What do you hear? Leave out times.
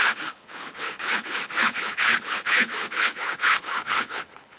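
Folding hand saw cutting through a small green tree trunk.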